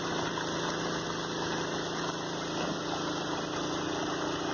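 Small pump engine running steadily, with water rushing through a gold prospecting crash box and splashing out into the pool.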